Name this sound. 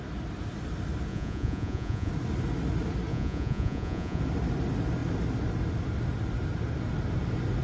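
car wash dryer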